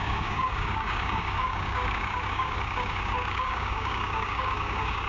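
Swaraj 744 DT tractor's diesel engine running steadily.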